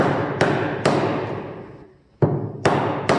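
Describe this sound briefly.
A steel hammer striking the handle of a Narex mortise chisel, driving it into a wooden block to chop a mortise.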